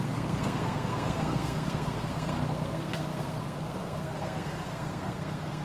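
A steady low engine hum and rumble from a motor running, with a few faint clicks over it.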